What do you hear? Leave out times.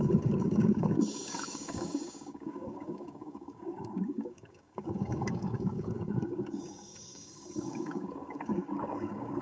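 Water churning and bubbling as a free-diver kicks with fins underwater, heard from an underwater camera.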